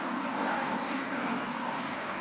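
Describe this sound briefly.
Two Supermarine Spitfire Mk.IX fighters flying over together, their Rolls-Royce Merlin V12 piston engines running.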